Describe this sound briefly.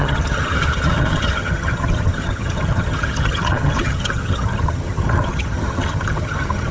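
Shallow seawater sloshing and splashing in uneven surges.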